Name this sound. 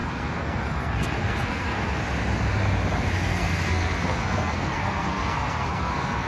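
road traffic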